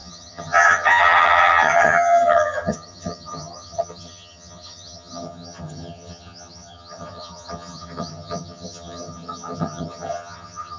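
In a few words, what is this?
rooster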